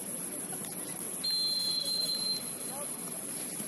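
A referee's whistle blown once in a single steady blast of about a second, over faint distant shouts of players on the pitch.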